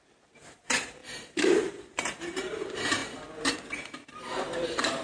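Metal cocktail shaker tin and bottle being tossed and caught in flair bartending practice: a knock about half a second in, then a louder metallic clank with a short ring, followed by lighter clinks and handling knocks.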